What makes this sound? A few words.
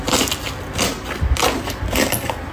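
slime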